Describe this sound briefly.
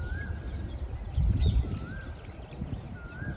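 Wild birds calling outdoors by the water.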